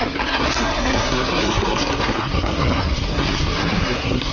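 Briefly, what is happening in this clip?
Wind buffeting the microphone of a camera on a mountain bike riding a forest trail, with frequent knocks and rattles from the bike over rough ground.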